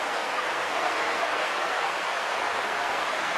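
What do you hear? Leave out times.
Distant surf breaking on a sandy beach, heard as a steady, even wash of noise with no single wave standing out.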